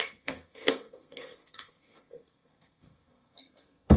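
Cardboard juice carton being closed and handled: a run of short rustles and taps in the first two seconds, then one loud dull thump near the end.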